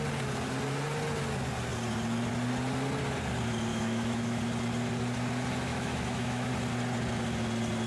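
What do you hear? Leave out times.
Off-road 4x4's engine running under load as it crawls through mud, the revs rising and falling again and again.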